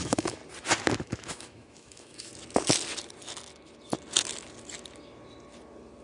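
Crinkling, crunching handling noises: a scattered run of sharp clicks and crackles over the first four seconds or so, then they stop.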